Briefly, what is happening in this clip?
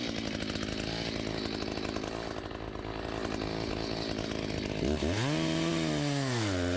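Two-stroke chainsaw.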